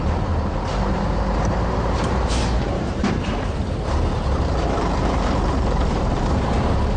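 Steady street background with a low rumble like vehicle traffic, a brief hiss about two and a half seconds in, and a single sharp click just after it.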